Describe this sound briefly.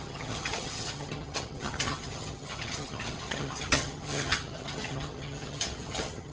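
Plastic wrapping around a boxed chair rustling and cardboard packaging being handled, with a few light knocks and clicks scattered through.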